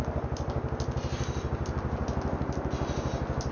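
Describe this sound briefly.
Jump rope skipping.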